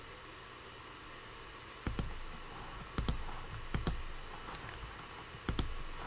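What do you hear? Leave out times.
Computer mouse clicking.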